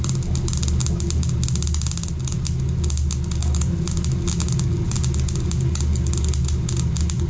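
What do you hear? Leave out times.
Clarke 135TE Turbo MIG welder arc welding steel box section.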